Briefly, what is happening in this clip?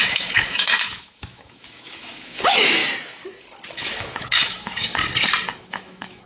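A fork scraping and clinking on a plate in several short bursts.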